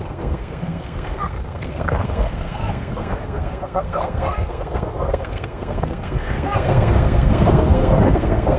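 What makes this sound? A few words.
boat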